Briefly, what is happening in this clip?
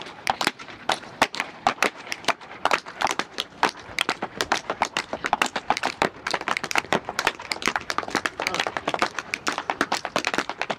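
Tap shoes striking portable wooden tap boards, with two dancers trading rhythms: a fast, dense stream of taps that never breaks.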